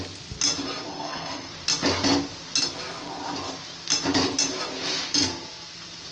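Steel spatula clinking and scraping against a steel cooking pan, about ten sharp, irregular metallic knocks, as when food is being stirred.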